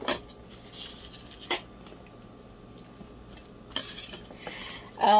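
Two sharp clicks and clinks on the metal counter as wax crumbs are handled, then a short rustle about four seconds in. Near the end comes a brief hummed 'mm' from a woman's voice, the loudest sound.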